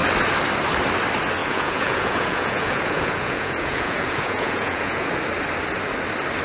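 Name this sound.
ocean waves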